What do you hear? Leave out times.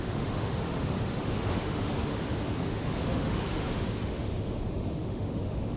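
Atlantic Ocean surf breaking on a sandy beach.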